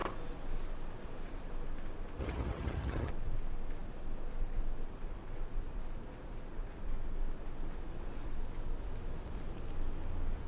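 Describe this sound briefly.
Steady city street ambience as someone walks along a quiet street.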